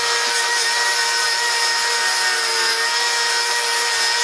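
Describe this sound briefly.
Handheld power grinder running steadily, grinding mill scale off a quarter-inch steel plate: a steady whine over the hiss of the abrasive on the steel.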